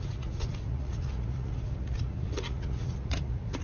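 2019 Diamond Kings baseball cards being handled, slid and flipped through a stack by hand, giving light, irregular snaps and ticks as each card moves. A steady low hum runs underneath.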